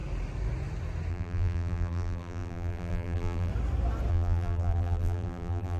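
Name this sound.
vehicle engine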